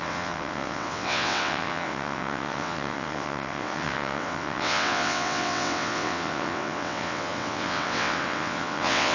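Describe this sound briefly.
Steady drone of machinery on a quartz slab production line, with a low hum.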